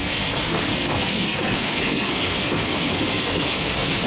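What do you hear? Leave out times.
Heritage railway train running on the rails: a steady rushing rattle of coaches and wheels on track.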